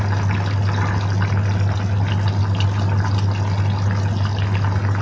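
Beef-and-onion broth bubbling at a simmer in a saucepan, a steady bubbling with a constant low hum underneath.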